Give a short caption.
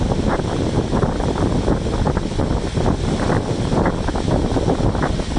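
Strong wind buffeting the microphone in irregular gusts, a loud rough rumble, over the wash of heavy surf breaking on the rocky shore below.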